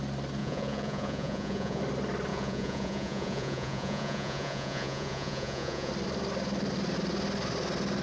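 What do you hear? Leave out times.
Light turbine helicopter running at takeoff power, its main rotor and turbine engine making a steady drone with a high whine.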